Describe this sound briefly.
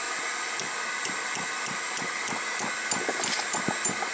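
Blower-fed forge running, a steady rush of air and fire with a high whine.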